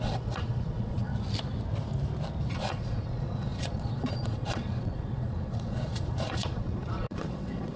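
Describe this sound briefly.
Kitchen knife cutting red shallots on a thick round wooden chopping board.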